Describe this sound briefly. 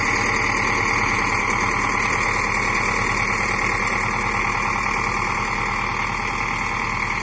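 Zetor Proxima 6421 tractor's four-cylinder diesel engine running steadily while pulling a row-crop cultivator through the soil, growing gradually fainter as it moves away.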